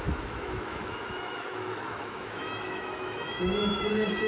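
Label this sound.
cat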